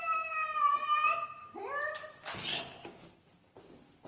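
Angry cat yowling: a long, drawn-out, wavering call of nearly two seconds, then a shorter rising call, then a brief harsh noisy burst.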